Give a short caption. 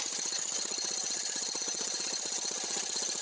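Corded electric demolition hammer (jackhammer) breaking rock, a steady rapid pounding of the chisel into stone.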